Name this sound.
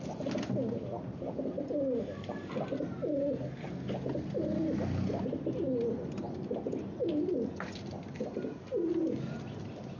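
pigeon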